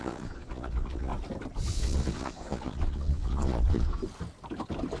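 Wind rumbling on the microphone aboard a small old wooden boat rocking in a choppy sea, with scattered small knocks and clicks and a brief hiss about two seconds in.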